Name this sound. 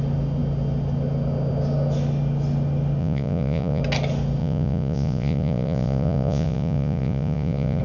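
ventilator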